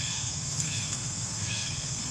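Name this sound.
animal calls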